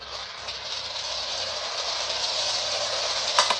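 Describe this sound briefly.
Clockwork tin toy running: its wound spring motor whirs as the dog and cat figures circle the doghouse on wire arms.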